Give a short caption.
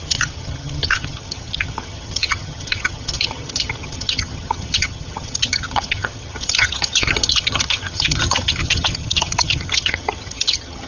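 A dense, irregular run of small crisp clicks and crunches over a steady low hum.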